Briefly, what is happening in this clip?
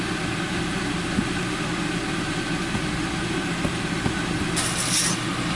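Steady low machine hum with a constant pitch, as of a motor running without change.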